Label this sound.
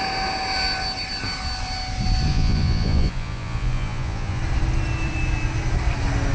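model airplane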